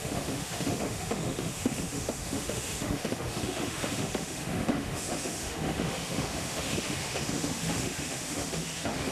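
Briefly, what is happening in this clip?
Steam-hauled train on the move, with wheels clattering on the rails over a steady hiss of steam.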